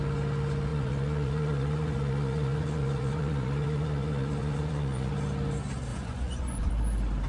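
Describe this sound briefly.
Zetor 6045's four-cylinder diesel engine, heard from inside the cab, running at a steady speed while the tractor drives on the road.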